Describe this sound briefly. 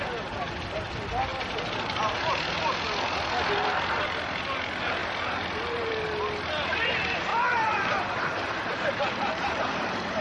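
Indistinct voices over a steady rushing noise.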